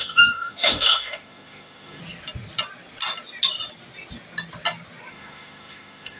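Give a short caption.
Metal spoon and fork clinking and scraping against a plate while eating rice and string beans: a cluster of sharp clinks and scrapes with a brief squeak.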